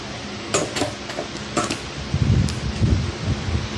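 Handling noise: a few light clicks and knocks, then low rubbing rumbles in the second half, over a steady background hum.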